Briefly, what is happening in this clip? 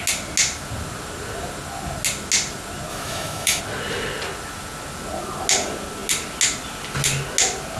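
IronHorse rechargeable torch's push-button switch clicking, about sixteen sharp clicks, mostly in quick press-and-release pairs with pauses between, as the torch is switched on and through its light modes.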